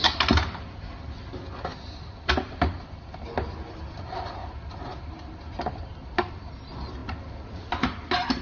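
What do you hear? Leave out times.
Irregular clicks and light knocks of hard plastic being handled: a facial cleansing brush and its brush heads in a plastic storage case.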